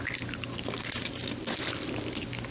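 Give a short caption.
Close-up biting and chewing of crispy garlic fried chicken: a dense, irregular run of sharp crunches as the crisp coating breaks, with softer chewing between bites.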